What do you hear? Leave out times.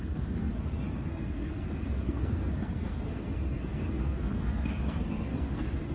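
Intermodal freight cars of a slow Norfolk Southern train rolling past, a steady rumble of wheels on the rails.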